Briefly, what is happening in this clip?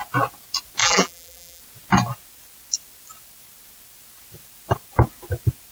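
Small plastic Lego pieces being picked up and pressed together: faint scattered clicks and short rustles.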